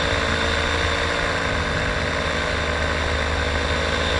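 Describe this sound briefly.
Paramotor engine and propeller running at a steady, even pitch in flight, with wind buffeting the microphone in a few low gusts.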